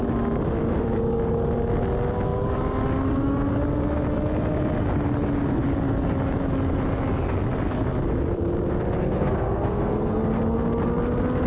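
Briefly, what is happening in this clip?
Suzuki GSX-R1000R's inline-four engine running under way, its pitch rising and falling as the throttle opens and eases, with wind noise on the microphone.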